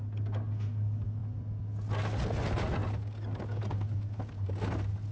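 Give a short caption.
A scrapyard material handler's engine runs with a steady hum as its grapple works flattened cars off a trailer.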